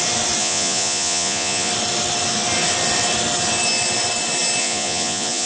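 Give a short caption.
Table saw running with a steady motor hum while its blade rips a board along its edge.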